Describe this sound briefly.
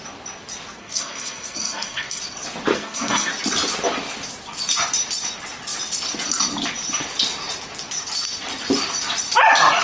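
A beagle and a wire-coated terrier play-fighting: scattered short dog vocal sounds and scuffling.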